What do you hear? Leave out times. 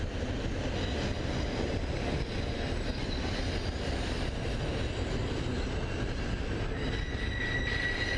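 Double-stack intermodal freight cars rolling steadily past.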